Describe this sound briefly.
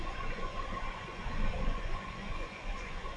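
Computer keyboard keystrokes.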